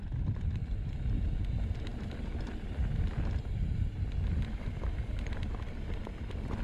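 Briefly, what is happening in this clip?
Mountain bike ridden fast down a rocky dirt trail, its tyres crunching over gravel and its frame and parts rattling with many knocks over bumps, under heavy wind rumble on the GoPro's microphone.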